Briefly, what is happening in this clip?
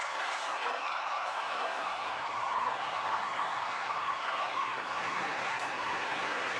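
A large crowd's many voices at once, chattering and cheering in a steady, unbroken din.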